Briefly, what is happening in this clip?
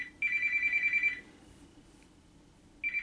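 Mobile phone ringing with a trilling ringtone for an incoming call: two rings, each of three rapid-trill bursts with the last burst longest.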